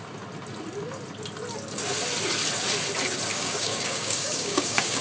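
Kitchen tap turned on about one and a half seconds in, water running steadily into the sink, with a couple of small knocks.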